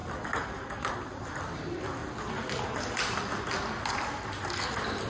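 Table tennis ball clicking off bats and table in a rally: a string of sharp clicks about half a second apart.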